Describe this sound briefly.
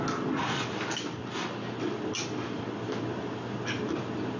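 Eating sounds: chewing, with a few sharp clicks of a fork against a plate.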